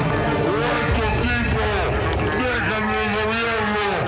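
A man speaking continuously into a podium microphone, his voice amplified over a steady low rumble.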